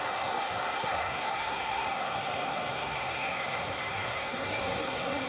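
Longer Ray5 diode laser engraver homing: a steady fan-like whir, with low motor hums that start and stop partway through as the axes run to their limit switches.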